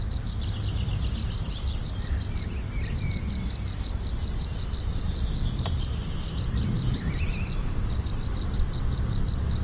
Prairie sèche, stridulations des grillons, sauterelles, criquets, bruits de la circulaton sur la RD991. Quelques oiseaux.